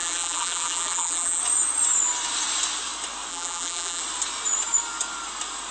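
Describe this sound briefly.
Street traffic: trucks and cars passing.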